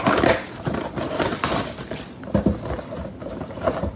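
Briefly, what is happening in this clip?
Cardboard trading-card box being torn open and handled, with scraping and sharp knocks.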